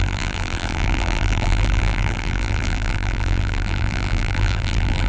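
Mahindra 575 tractor's diesel engine running steadily as it pulls a loaded trailer of mud away. It gets a little quieter about two seconds in.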